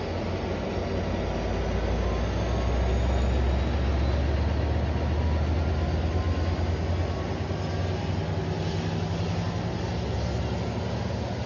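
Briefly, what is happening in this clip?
Metra commuter train passing close by.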